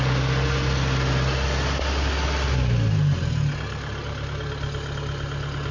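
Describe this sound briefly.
Kubota crawler rice combine harvester's engine running steadily as the machine travels.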